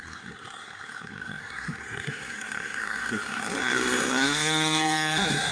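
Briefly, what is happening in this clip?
Petrol engine of a radio-controlled Beagle B121 scale model plane droning steadily in flight.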